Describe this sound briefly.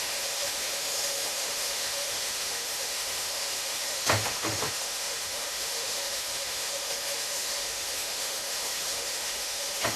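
Food sizzling in a frying pan on the hob, a steady hiss.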